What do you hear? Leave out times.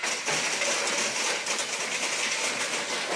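Quicklime sorting-line conveyor belts and their chain drives running, with lumps of lime rattling along the belts: a loud, steady mechanical clatter.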